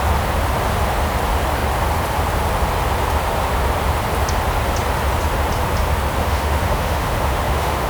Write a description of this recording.
Birds singing, In the woods, Wind and waves, Zoom H2n MS +XY